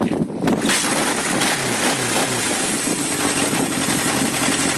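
Kawasaki KZ650's air-cooled inline-four engine kick-started, catching almost at once with a quick rev, then the revs falling away to a steady idle.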